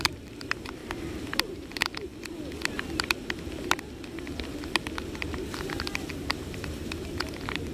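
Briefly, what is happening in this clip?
Heavy rain falling, with many irregular sharp taps of drops striking close to the microphone over a steady wash.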